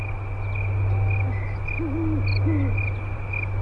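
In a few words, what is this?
cricket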